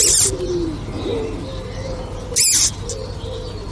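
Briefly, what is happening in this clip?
A silk moth caterpillar squealing each time it is squeezed.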